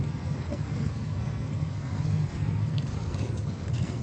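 Steady low rumble of a moving bus, engine and road noise heard from inside the passenger cabin.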